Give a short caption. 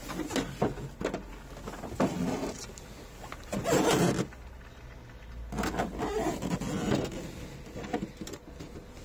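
Hard plastic Bosch L-Boxx tool case being handled and turned: scattered sharp clicks and knocks of plastic.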